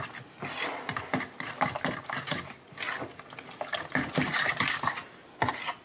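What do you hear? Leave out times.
A utensil beating a thick egg, cream, cheese and almond-flour batter in a bowl: quick, irregular clicks and scrapes against the bowl, with wet stirring sounds.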